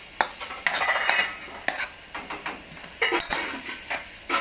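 Metal ladle scraping and knocking against a wok while stirring a frying vegetable and noodle filling, with a light sizzle underneath. Sharp knocks come every second or so, with a longer scrape about a second in.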